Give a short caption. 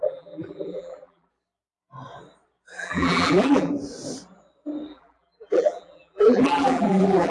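A man crying out in loud, wordless roars and groans: three long drawn-out cries, with shorter grunts between them. The cries come from a man being treated in a healing session against black magic (santet), a reaction taken there for possession.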